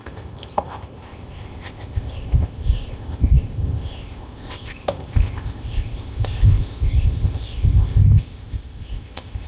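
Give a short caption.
Hands pushing and working a rubber wiring-harness boot and grommet into a car's door jamb.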